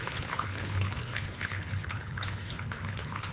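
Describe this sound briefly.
Theatre audience applauding, many hands clapping at once.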